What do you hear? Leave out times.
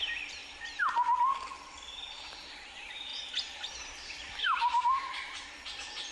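White-browed scimitar babbler calling.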